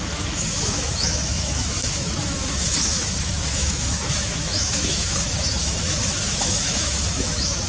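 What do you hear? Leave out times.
Outdoor ambience: a steady low rumble.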